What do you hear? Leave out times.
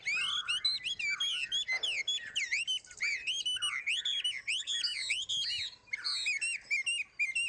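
A chorus of several songbirds calling and singing at once.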